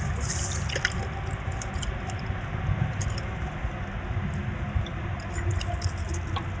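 Squirrels foraging, with scattered small clicks and rustles as they scramble over seed hulls and climb the feeder pole. Under them runs a steady low outdoor rumble.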